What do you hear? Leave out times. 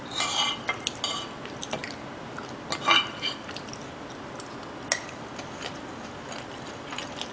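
Spoon scraping and clinking against a plate as fried rice is scooped up.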